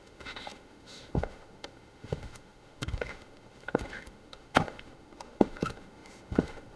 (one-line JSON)
{"title": "Viaducto de Conchi - Footsteps on a wooden bridge", "date": "2017-07-13 12:00:00", "description": "Footsteps on a wooden bridge.\nRecorded by a MS Setup Schoeps + Sound Devices 633 Recorder", "latitude": "-22.03", "longitude": "-68.62", "altitude": "2955", "timezone": "America/Santiago"}